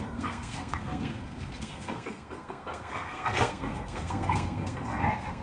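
Two dogs play-fighting, with faint dog vocal noises and scuffling.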